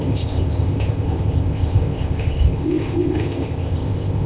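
Steady low background rumble, with faint light clicks and rustles as a plastic pot and artificial flower stems are handled.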